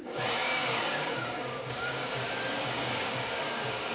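Heat gun blowing steadily, switched on about half a second in, warming vinyl wrap film so it can be stretched over the wing.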